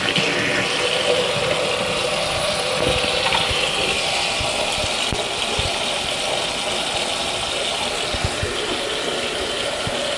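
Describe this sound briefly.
Bathroom sink tap running a thin, steady stream of water into the basin and drain, with a few light knocks now and then.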